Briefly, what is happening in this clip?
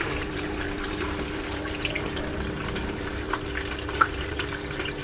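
Water trickling and dripping down through a pump-fed hydroponic strawberry tower, with a steady low hum underneath.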